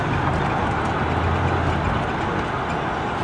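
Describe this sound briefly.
1979 Pontiac Trans Am's V8 engine and road noise heard from inside the cabin while driving at a steady cruise. The low engine note shifts a few times.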